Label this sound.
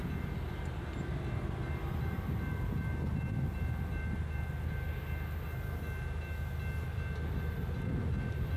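locomotive horn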